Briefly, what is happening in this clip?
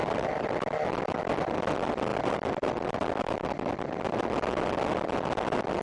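Loud, steady rush of wind buffeting the microphone on a moving motorcycle, with the engine's drone underneath as it rides at speed.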